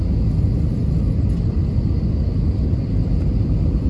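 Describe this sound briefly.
Cabin noise of an Airbus A320-232 on final approach: a steady low rumble of engines and airflow.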